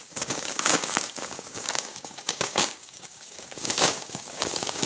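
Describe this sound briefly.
A yellow padded mailer envelope being handled and opened.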